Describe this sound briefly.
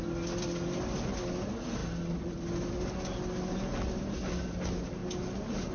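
Rally car engine running hard at high speed on a gravel stage, heard from inside the cabin over dense road and tyre noise.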